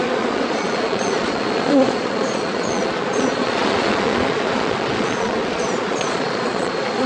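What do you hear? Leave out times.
Honeybees buzzing around an open hive in a steady hum. A metal hive tool knocks and clicks against the wooden frames a few times.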